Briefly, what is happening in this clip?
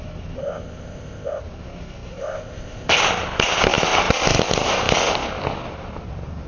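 Folded-paper frog (jumping jack) firecracker going off.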